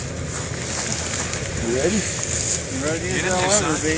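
Speech only: a short spoken 'Ready?' and a few words near the end, over a steady rumble of outdoor background noise.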